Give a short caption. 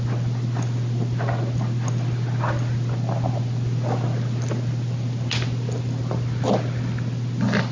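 Small fluffy dog snuffling and rubbing its face against the rug, faint, as an itchy allergic dog does.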